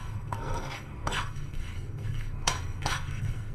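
Steel spoon stirring and scraping whole spices (cumin, fennel, coriander seeds and dried red chillies) as they roast in a nonstick frying pan, in about five separate scraping strokes.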